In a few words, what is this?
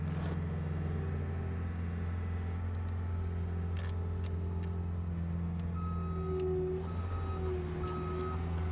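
vehicle engine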